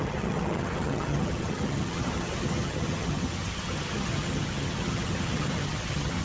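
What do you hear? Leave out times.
Heavy rain pouring steadily in a thunderstorm.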